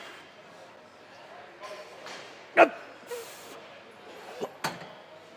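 Weight stack of a gym cable machine knocking during a set: one loud sharp clank about three seconds in and two lighter knocks a little before five seconds, over gym background noise.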